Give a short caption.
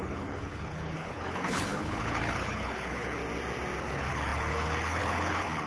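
Traffic noise heard while cycling on a road.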